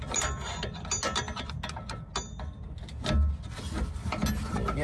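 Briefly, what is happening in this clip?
Sharp metallic clinks and ticks, a dozen or more at uneven spacing, some ringing briefly: a hand tool working drum-brake hardware as the handbrake lever, springs and pin are pulled off a Holden VS Commodore's rear drum-brake backing plate.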